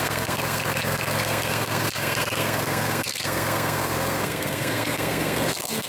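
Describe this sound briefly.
A car tyre rolling over and crushing hard plastic toys on concrete.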